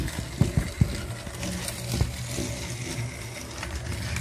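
Motorised Thomas Trackmaster toy engine running on plastic track: a steady small-motor whir with gear clatter, and a few knocks in the first second.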